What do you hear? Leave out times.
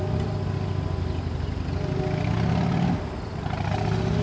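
A train unseen nearby gives a steady hum of several held tones.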